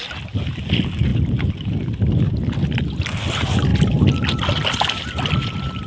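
Water dripping and splashing off a wet fishing net as it is pulled in by hand, with scattered small spatters over a low steady rumble.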